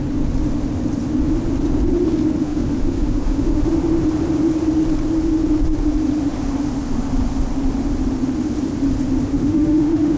droning, humming electro wires in the spring's wind
Lithuania, 28 March 2012, ~14:00